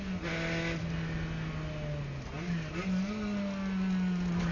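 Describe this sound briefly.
Spec Racer Ford Gen3 race car's engine heard from the cockpit, running hard around a road course. The pitch climbs under throttle and drops sharply several times as the driver lifts, brakes and shifts for corners.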